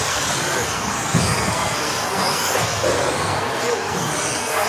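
Electric RC off-road racing cars of the modified class running on a sports-hall floor: high-pitched motor whine rising and falling as they speed up and slow down, with a thump about one and a half seconds in.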